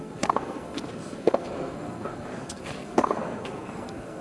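Tennis ball struck by racquets three times in a rally, starting with the serve, each hit a sharp pop about one to two seconds apart, over a steady stadium crowd murmur. A louder wash of sound starts just at the end.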